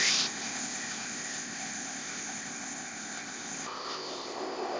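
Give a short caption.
Shop vacuum running steadily, sucking leftover coolant and water out of a snowmobile's cooling hoses through a length of fuel line jammed into them.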